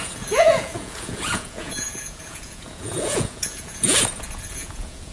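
A puppy gives a short rising-and-falling whine, then several scraping, rustling swishes follow.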